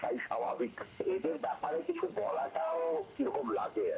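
Speech only: a person talking without pause, with one long, drawn-out wavering vowel about three seconds in.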